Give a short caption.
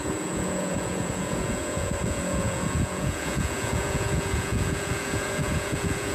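Powermatic Model 90 lathe's 1 hp three-phase motor, driven by a variable frequency drive, speeding up as the drive is stepped from about 24 Hz to over 100 Hz, far past its normal 60 Hz. A steady high whine sits over the running motor, and the sound grows louder and rougher.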